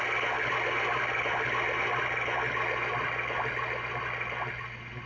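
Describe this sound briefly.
Recorded ocean surf playing from the built-in speaker of a First Mountain sound-and-motion picture.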